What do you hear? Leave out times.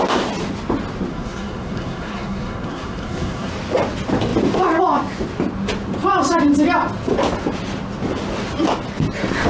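Mini hockey play on a carpeted floor: a handful of sharp knocks from plastic sticks and ball, with bursts of children's shouting between them.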